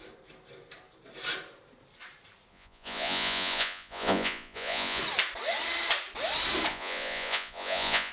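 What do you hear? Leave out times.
Cordless drill driving the spoke nipples onto a bicycle rim in repeated short trigger runs, its motor whine rising and falling with each run.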